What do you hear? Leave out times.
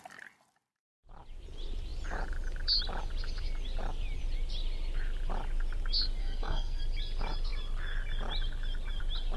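A run of wild duck recordings.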